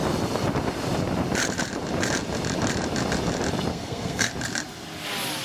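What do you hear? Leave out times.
Transit bus on the move, with road noise and interior rattles.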